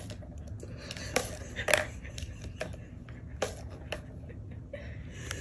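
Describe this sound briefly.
A kitten batting at an orange plastic three-tier ball-track cat toy, giving a run of light, irregular plastic clicks and knocks.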